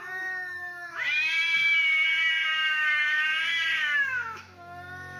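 Angry cat yowling between a black-and-white tomcat and a ginger cat in a face-off. A short yowl opens, then one long drawn-out yowl of about three seconds holds a fairly even, slightly wavering pitch. A new yowl starts near the end.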